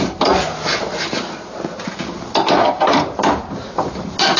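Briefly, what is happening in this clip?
Ratchet wrench clicking in repeated short bursts as the rear axle's mounting bolt is unscrewed.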